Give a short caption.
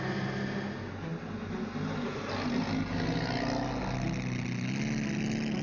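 Vintage Bugatti Grand Prix-style two-seater's engine running under way.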